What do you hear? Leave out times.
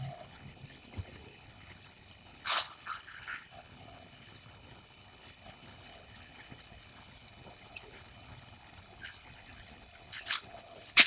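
Insects trilling in one steady, high-pitched unbroken note, with a few faint short bird calls.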